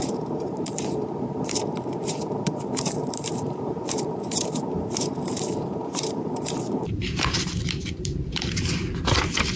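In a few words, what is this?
paper pages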